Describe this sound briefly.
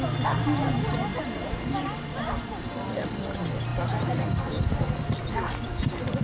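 Horse cantering on a sand arena, its hoofbeats thudding, with people's voices in the background.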